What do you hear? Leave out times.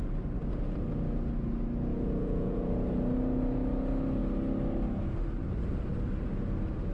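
Car engine and road noise heard from inside the cabin while cruising at highway speed, a steady drone.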